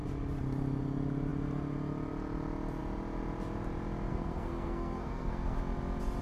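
Honda CBR250RR parallel-twin with a Villan MV2 aftermarket exhaust running under way; its note holds steady for about three seconds, then rises slowly as the bike pulls in gear.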